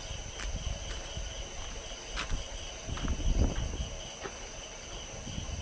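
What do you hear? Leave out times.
Footsteps on a rubble-strewn construction site: a few scattered scuffs and crunches over a low rumble and a faint steady high hiss.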